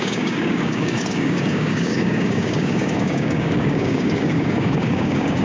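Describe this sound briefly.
A procession of vintage motorcycles riding slowly past, their engines running together in a loud, continuous mix of engine noise.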